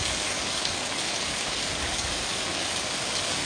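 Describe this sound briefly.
Steady rain falling, an even hiss dotted with many small drop ticks that holds unchanged throughout.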